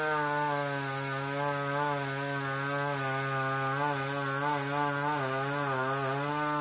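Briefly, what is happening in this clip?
Chainsaw running at high revs, cutting into a tree.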